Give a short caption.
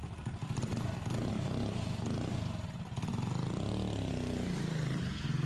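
Predator 212 single-cylinder four-stroke engine on a drift trike, revving up and down as the trike is ridden, its pitch rising and falling.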